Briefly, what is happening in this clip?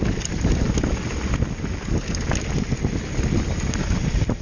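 Wind buffeting the microphone as a downhill mountain bike descends at speed, with frequent sharp knocks and rattles from the bike over rough trail.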